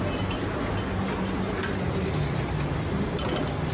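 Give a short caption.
A steady low engine hum.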